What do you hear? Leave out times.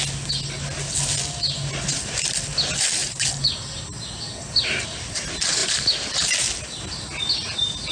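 Dog digging in loose dirt with its paws.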